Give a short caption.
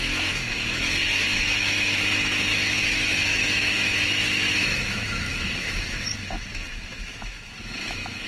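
Quad ATV engine running under throttle while being ridden over dirt and mud.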